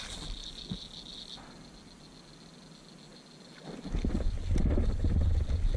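A steady high insect buzz fades in the first second or so, then it goes quiet. From about four seconds in come loud close rumbling and knocks as a small bass hooked on a topwater lure is reeled in through the shallows.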